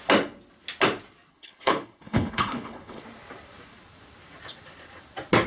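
Hand hammer striking at old wooden ceiling beams overhead: single sharp blows every half second to a second at first, a pause, then a quick run of harder blows near the end.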